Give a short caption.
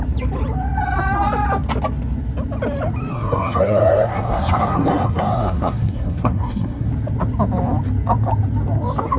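A flock of American Asil chickens clucking and calling while feeding, with several drawn-out calls that waver in pitch.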